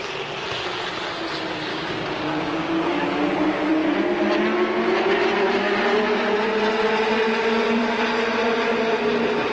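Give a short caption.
A pack of late model stock cars racing around a short oval, their V8 engines running together.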